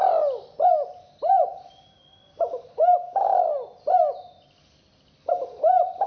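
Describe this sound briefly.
Spotted dove cooing.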